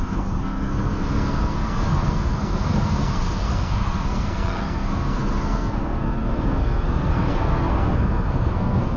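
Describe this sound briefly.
BMW F30 328i's turbocharged N20 four-cylinder engine accelerating, heard from inside the cabin.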